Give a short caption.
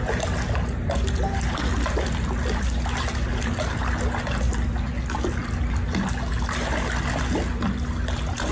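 Pool water splashing and trickling in many small irregular splashes as a swimmer kicks while holding the pool edge. A steady low hum runs underneath.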